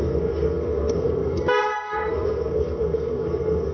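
Sound system of a battery-powered ride-on GP40 locomotive: a steady idling diesel prime-mover sound, with a short toot of the air horn about one and a half seconds in.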